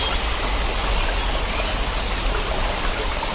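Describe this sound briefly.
Birds chirping, short high calls coming in scattered clusters over a steady low background noise.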